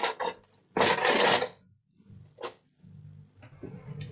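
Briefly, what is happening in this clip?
Clatter of a TV mainboard and bench tools being handled.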